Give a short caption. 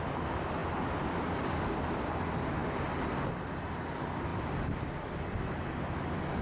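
Steady, even jet roar from a Boeing VC-25A (747-200B) on final approach, heard from the ground and mixed with wind on the microphone.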